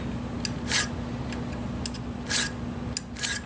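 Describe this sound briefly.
Flat hand file draw-filing the high spots off the crushed lead-in threads of a crankshaft end.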